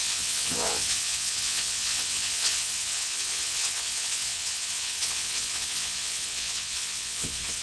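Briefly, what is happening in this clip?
Bottle-gourd skin and shrimp sizzling steadily in oil in a nonstick frying pan while a spatula stirs them, with a few light clicks of the spatula against the pan.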